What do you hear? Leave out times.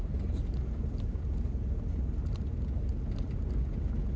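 Steady low rumble of a moving vehicle: engine and tyre noise as it drives along a paved road.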